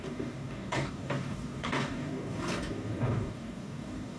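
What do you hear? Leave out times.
Light metallic clicks and taps, about a dozen at irregular intervals.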